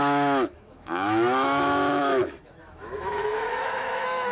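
Young cattle mooing: a long loud moo that ends well under a second in, a second long loud moo that ends about halfway, then a quieter, drawn-out call near the end.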